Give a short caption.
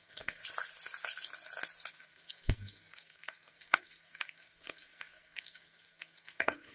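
Chopped onions and green chillies frying in hot oil with mustard and cumin seeds in a steel pot: a steady sizzle with many sharp crackles and pops.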